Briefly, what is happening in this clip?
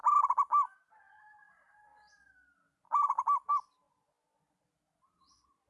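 Zebra dove (perkutut) cooing.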